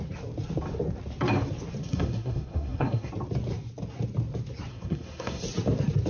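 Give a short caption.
Young Portidoodle puppies scampering and tussling on a padded floor mat: scattered paw taps and scuffles.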